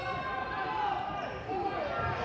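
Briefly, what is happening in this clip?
A basketball being dribbled and bounced on a hardwood gym court, with overlapping shouts and talk from players, bench and spectators echoing in the hall.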